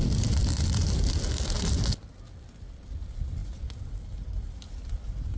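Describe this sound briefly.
Chicken pieces sizzling on a wire grill grate over hot campfire coals.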